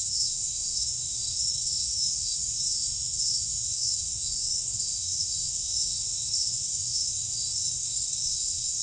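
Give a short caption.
A night chorus of crickets: a dense, steady, high-pitched chirring with a regular pulse.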